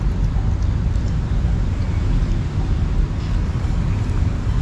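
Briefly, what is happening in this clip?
Steady low rumble of traffic, with faint wet chewing and smacking from a cat eating chunks of wet cat food close by.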